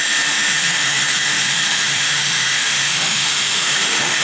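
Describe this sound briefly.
Electric angle grinder running steadily with a high whine.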